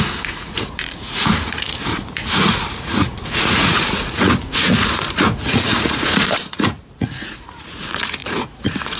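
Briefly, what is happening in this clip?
Thick, soft slime being pressed and kneaded by hand, giving a squelching hiss with many small sharp pops and crackles.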